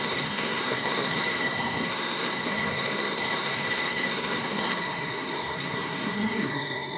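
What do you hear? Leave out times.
Metal lathe running and turning a metal eccentric with a cutting tool, a steady machine whine with a high fixed tone.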